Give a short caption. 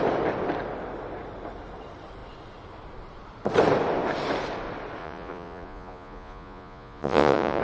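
Distant fireworks going off.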